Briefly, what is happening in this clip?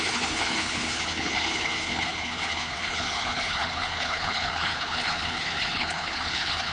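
Tractor engine running steadily under load, driving a Fella front and side disc mower combination through grass, with the steady hum slowly fading as the rig moves away.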